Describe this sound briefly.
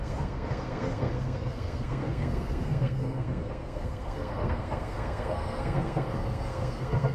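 Running noise of a JR East Tokaido Line commuter train, heard inside the passenger car: a steady rumble of wheels on the rails as the train travels along the line.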